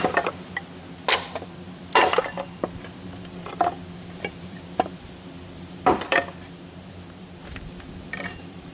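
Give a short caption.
A hatchet splitting kindling.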